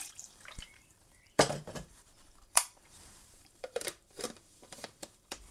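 A knock about one and a half seconds in as an electric kettle is set down on the counter, then a run of plastic clicks and knocks as the lid is pressed onto a Kenwood blender jug.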